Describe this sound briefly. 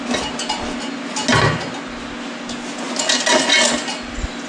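Air-intake pipe being worked off a tractor's turbocharger inlet.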